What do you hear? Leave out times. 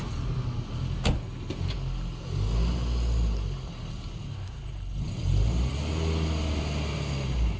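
A vehicle engine running, its pitch rising and falling a few times.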